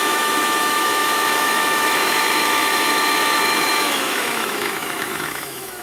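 Electric mixer grinder running at speed with a steady whine, grinding a green masala paste in its small steel jar. About four seconds in it is switched off, and the whine falls in pitch and fades as the motor spins down.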